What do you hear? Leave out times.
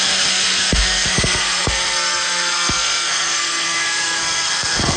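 Angle grinder with a thin 4.5-inch cutoff disc running at a steady whine.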